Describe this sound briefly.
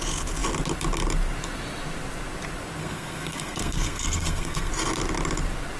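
A knife blade shaving the wood of a pencil by hand.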